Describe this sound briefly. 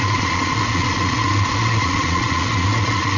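Early gas furnace firing with its main burner lit, running steadily while it heats toward its limit setting: an even rush of noise over a low hum and a thin high whine.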